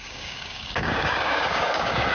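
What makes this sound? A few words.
snow shovel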